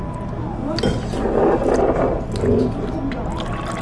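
Clinks and knocks of a stainless steel water jug and a small glass being handled on a restaurant table, then water starting to pour into the glass near the end.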